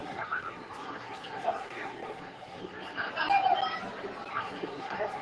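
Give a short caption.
Indistinct chatter of several people talking at once in a large gymnasium, with no single voice clear.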